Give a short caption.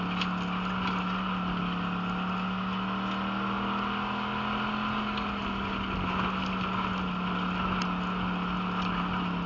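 Dirt-track Pure Stock race car's engine heard from inside the cockpit.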